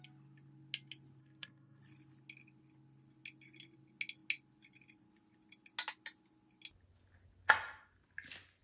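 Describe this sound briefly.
Small metallic clicks and taps as brass clock parts are handled and worked with a small steel tool, scattered irregularly throughout.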